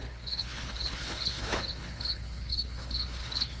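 Cricket chirping steadily, short high chirps about twice a second, over a low steady hum.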